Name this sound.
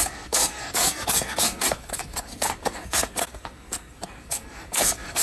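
cat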